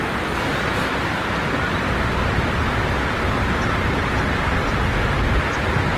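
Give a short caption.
Steady outdoor background noise, a rushing hiss over an uneven low rumble, with no bird call standing out.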